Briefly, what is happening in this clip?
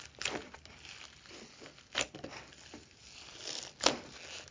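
Hands squeezing and kneading slime mixed with foam beads in a glass tray.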